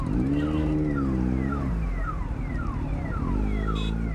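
Ambulance siren sounding a fast falling wail, about two falls a second, over heavy traffic rumble. The Kawasaki Z900's engine revs up and back down twice under it.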